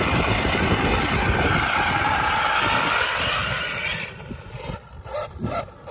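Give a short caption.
Traxxas Sledge electric RC monster truck driving on grass.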